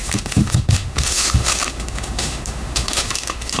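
Foil trading-card packs being handled on a table: a quick run of light clicks and taps in the first second and a half, with foil wrappers crinkling.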